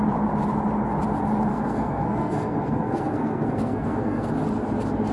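Steady electric hum of a Lidingöbanan tram standing at the platform, one low tone held over a wash of equipment noise.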